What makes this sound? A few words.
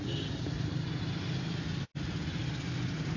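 street traffic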